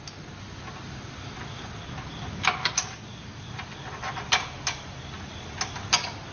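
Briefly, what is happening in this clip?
Click-type torque wrench and socket tightening the cylinder head bolts of a Cummins 8.3 L diesel to the first torque step.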